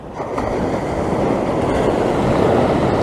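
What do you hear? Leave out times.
Ocean surf: waves breaking and washing up a sandy beach as a steady rush that swells and ebbs.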